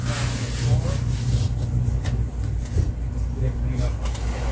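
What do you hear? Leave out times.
Soft handling noises of thick chenille upholstery fabric being smoothed and folded over on a cutting mat, with a few light knocks, over a steady low hum.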